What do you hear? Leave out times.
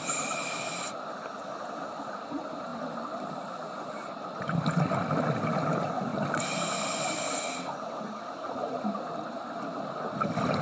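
Scuba diver breathing through a regulator underwater.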